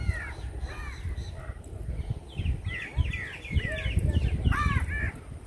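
Crows cawing repeatedly, a few calls at first and then quick runs of caws through the middle and near the end, over a low fluttering rumble.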